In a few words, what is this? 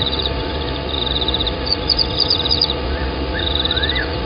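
animal chorus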